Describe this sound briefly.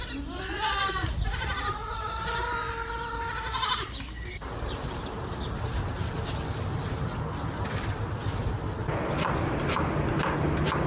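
A steady rushing noise with a low hum and a single ringing clank.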